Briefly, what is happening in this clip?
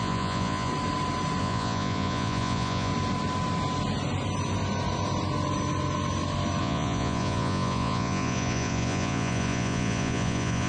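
Haffner DGS 187 double mitre saw running, its 500 mm blades spinning at speed.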